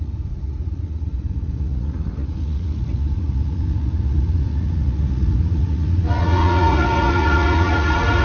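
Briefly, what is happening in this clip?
Canadian Pacific GE ES44AC diesel locomotive approaching and sounding its multi-note air horn for a grade crossing: two long blasts and a short one. Under the horn, the rumble of the engine and train grows steadily louder as it nears.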